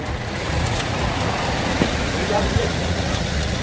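A small hatchback car's engine running as the car pulls away, with voices around it.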